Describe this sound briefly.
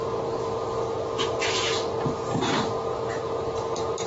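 Computer mouse clicks at a desk.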